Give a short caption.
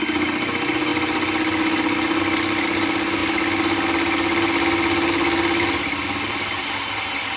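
Milling machine running.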